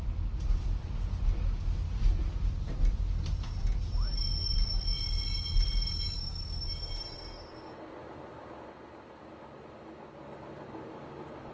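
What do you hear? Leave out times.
Class 143 Pacer railcar rolling to a stop.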